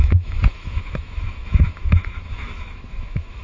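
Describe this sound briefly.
Wind buffeting the microphone in gusts.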